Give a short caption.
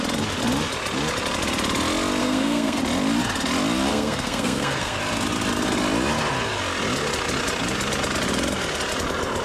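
KTM 300 EXC TBI's single-cylinder two-stroke engine running and being revved up and down over and over, its pitch rising and falling.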